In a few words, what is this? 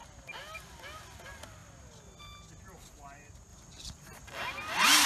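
RC plane propeller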